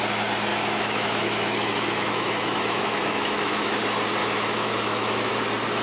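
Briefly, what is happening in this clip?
Avant 635 compact loader's diesel engine running steadily at constant speed.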